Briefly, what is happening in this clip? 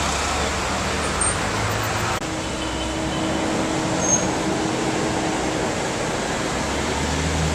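Street traffic: a steady wash of car engine and tyre noise, with engines humming as vehicles pass and idle.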